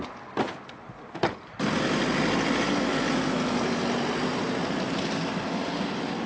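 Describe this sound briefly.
A few sharp knocks as gear is loaded and the SUV's rear is shut.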